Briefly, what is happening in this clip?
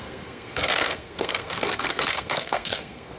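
Makeup packaging clattering and clicking as it is handled.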